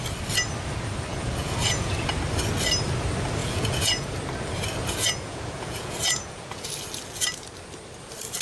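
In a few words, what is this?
knife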